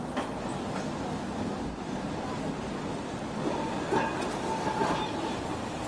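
Vintage tram rolling past on street track, its wheels clacking over the rail joints a few times, with a short thin squeal from the wheels about three and a half to four and a half seconds in.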